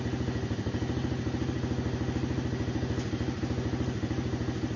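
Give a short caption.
ATV engine running steadily, without revving.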